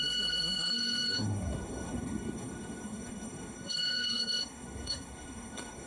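Handheld wall scanner (stud, pipe and cable detector) beeping. It gives one long high beep of about a second and a half, then a shorter beep with a quick blip about three and a half seconds in, signalling the edge of a stud behind the plasterboard.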